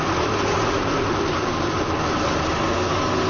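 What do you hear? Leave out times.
Dirt late model race cars' V8 engines running hard on the track, their pitch rising and falling repeatedly.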